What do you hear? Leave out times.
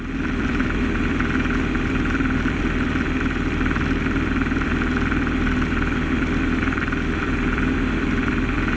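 Single-engine light aircraft's piston engine and propeller droning steadily in the cockpit during cruise flight.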